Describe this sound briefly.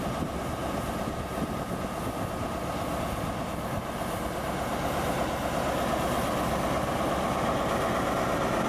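Class 43 HST power car's diesel engine running steadily.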